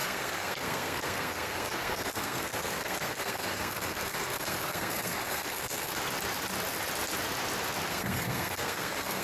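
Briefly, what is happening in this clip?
Konda kavum (rice-flour batter) deep-frying in hot oil.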